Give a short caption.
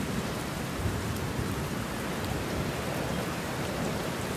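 Steady rain with low rolls of thunder.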